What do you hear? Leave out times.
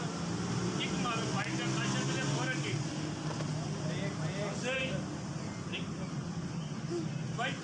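Steady low hum of nearby street traffic under scattered background voices, with short high chirps coming and going.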